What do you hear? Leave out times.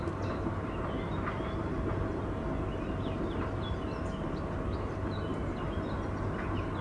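Many short, high bird chirps and twitters at a pond, over a steady low background hum.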